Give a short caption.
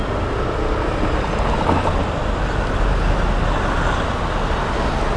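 Motorcycle ride in city traffic: the bike's engine running with steady road and wind noise, a continuous low rumble with no distinct events.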